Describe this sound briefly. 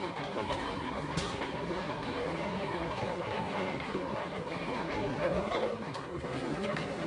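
Case steam traction engine running in a steady noisy clatter.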